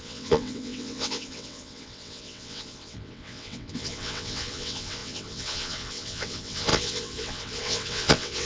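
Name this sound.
dishes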